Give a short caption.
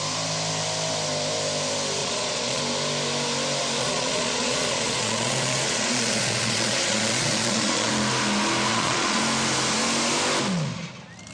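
Multi-engine modified pulling tractor with supercharged engines running flat out under the load of the sled.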